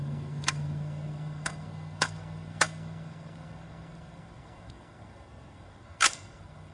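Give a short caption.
Sharp metallic clicks and clacks from an AR-15 pistol being worked by hand.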